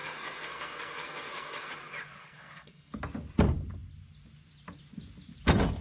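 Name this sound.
grease gun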